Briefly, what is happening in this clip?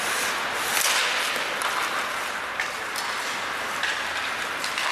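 Ice hockey play on a rink.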